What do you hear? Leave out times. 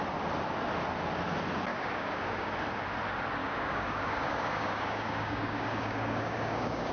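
Steady road traffic: diesel lorries and cars passing close, engines running and tyres on the road.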